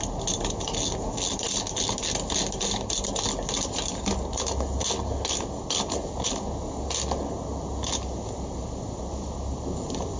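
Ratchet wrench with a 12 mm deep socket clicking in quick, uneven runs as a sending unit sensor is tightened into the cylinder head. The clicks thin out and stop about seven and a half seconds in.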